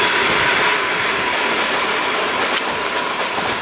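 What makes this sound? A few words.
train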